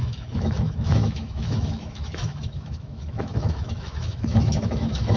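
Cabin of a King Long XMQ6128AYW coach under way: a low, pulsing diesel engine drone and road rumble, with scattered light knocks and rattles.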